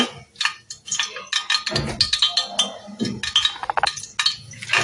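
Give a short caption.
Cooking oil heating in a non-stick kadhai on a gas flame, giving irregular small crackles and pops.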